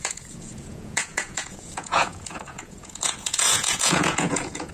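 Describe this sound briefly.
Plastic toy fruits and vegetables tapping and clacking against a plastic cutting board and wooden tray under a wooden toy knife, with sharp clicks throughout.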